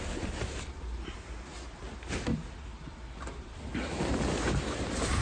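Dust sheets and a cardboard box being handled: soft rustling with a few knocks. Near the end the Mercedes 220SEb's straight-six engine cuts in, running.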